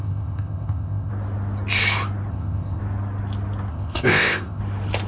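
A man breathing out hard twice, in short puffs about two seconds apart, as he works through dumbbell chest flies. A steady low hum lies underneath, with a couple of faint clicks near the end.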